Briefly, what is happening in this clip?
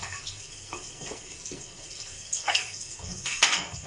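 A spoon scraping and knocking against a black non-stick kadhai as the cooked mustard-greens saag is tipped out into a bowl.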